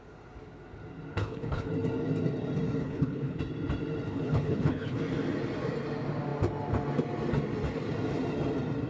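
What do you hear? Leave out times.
JR Hokkaido 711 series AC electric multiple unit running past along the platform.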